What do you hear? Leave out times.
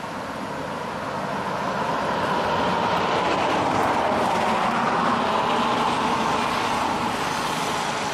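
Road traffic.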